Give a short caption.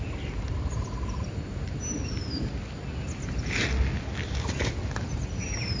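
Outdoor ambience under a steady low rumble.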